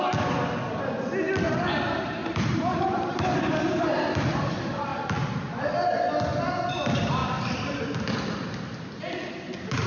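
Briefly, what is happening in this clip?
Basketball bouncing on an indoor gym court at irregular intervals, with players' voices calling out in the echoing hall.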